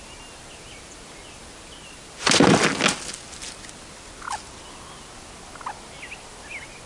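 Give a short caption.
Loud sharp bursts from a strutting Gould's wild turkey gobbler.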